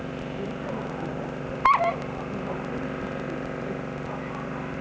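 A dog gives one short, high yelp about one and a half seconds in, over a steady low hum.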